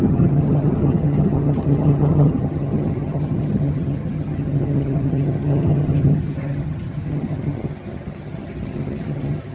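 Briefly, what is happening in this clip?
Thunder.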